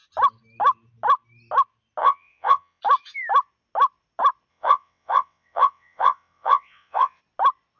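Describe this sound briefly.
White-breasted waterhen call played on a loop through a small portable speaker as a lure.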